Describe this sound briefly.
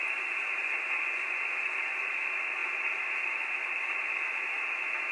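Steady receiver hiss from an Icom IC-9700 transceiver tuned to the XW-2A satellite downlink, with no station heard on it. The hiss stops sharply at the top of the radio's narrow voice passband, and a few faint ticks come through it.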